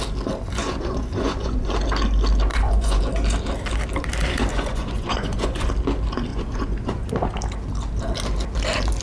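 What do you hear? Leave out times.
Close-miked wet chewing and mouth sounds of a person eating saucy kimchi tuna rice.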